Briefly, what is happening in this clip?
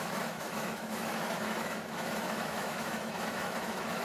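Metal-cutting circular cold saw running and cutting through steel round bar: a loud, steady whir over a low hum.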